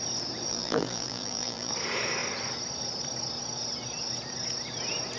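Steady chorus of crickets, a continuous high-pitched trill, with one sharp click about half a second in.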